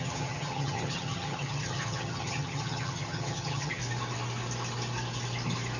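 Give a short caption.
Aquarium equipment running: water trickling and splashing steadily over a constant low hum, with a few faint ticks scattered through.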